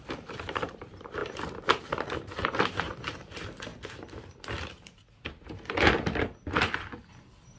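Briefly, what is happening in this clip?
Scissors cutting across the top of a large plastic cat-food sack.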